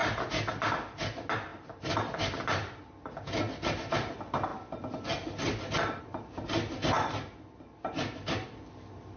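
Orange rind being grated for zest on a metal box grater: a quick run of rasping strokes, broken by two short pauses.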